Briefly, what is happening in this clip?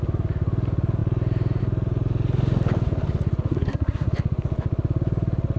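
Bajaj Dominar 400's single-cylinder engine running at low revs with a fast, even pulse as the motorcycle rides slowly over a rough gravel track.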